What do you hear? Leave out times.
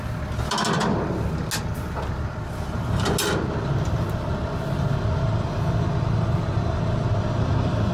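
International DT466 turbo diesel truck engine running at a steady low idle.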